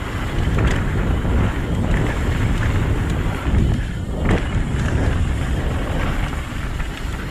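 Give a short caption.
Wind rushing over an action camera's microphone on a mountain bike riding down dirt singletrack.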